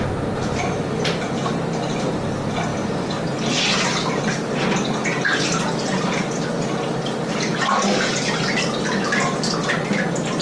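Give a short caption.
Washing up by hand at a kitchen sink.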